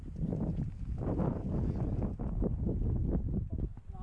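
Wind rumbling loudly on an action camera's microphone, mixed with irregular crunching steps on a dirt and gravel trail while a mountain bike is pushed uphill.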